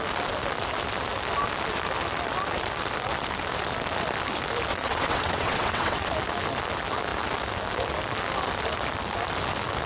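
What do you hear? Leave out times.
Steady rain falling: a dense, even patter of many small drops on nearby surfaces.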